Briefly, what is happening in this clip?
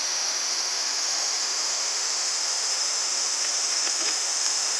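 A steady high insect drone over a constant rushing background noise.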